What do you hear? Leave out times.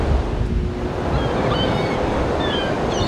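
Steady rushing wash of ocean surf and wind, with small birds chirping now and then and a few short, low honking calls.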